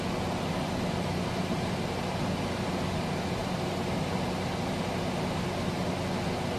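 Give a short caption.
Air conditioner running: a steady low hum under an even rush of air.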